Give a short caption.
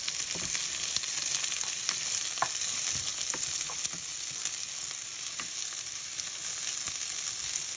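Sliced onion sizzling in hot oil in a nonstick frying pan, starting suddenly as the onion goes in, while it is browned. A plastic spatula stirring it scrapes and clicks against the pan now and then.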